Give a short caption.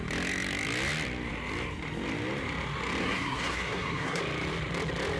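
Enduro dirt bikes riding past, their engines revving up and down repeatedly as the riders accelerate and shift on a dirt trail.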